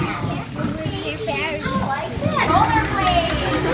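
Young children chattering and calling out, their high voices rising and falling, louder in the second half.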